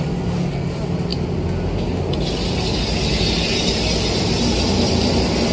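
Steady low rumble of street traffic and stall background noise. A hiss joins it about two and a half seconds in.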